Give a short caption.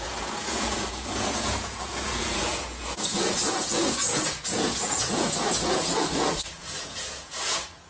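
Foil-faced rigid foam insulation boards (Kingspan Therma) being cut and fitted.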